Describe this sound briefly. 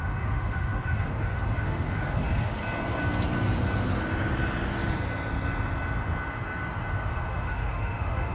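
Railroad grade-crossing warning bells ringing steadily over a low rumble.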